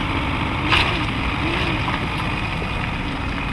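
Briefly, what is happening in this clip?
Nissan Navara NP300's 2.3-litre four-cylinder turbodiesel running at low revs, near idle.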